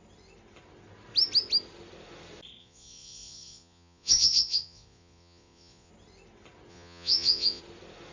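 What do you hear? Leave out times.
Caged siri-siri songbird singing.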